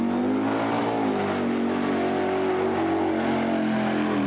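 Chevrolet pickup's engine revved hard and held at high rpm under load as the truck powers through a mud bog with its wheels spinning. The note wavers a little and dips briefly near the end.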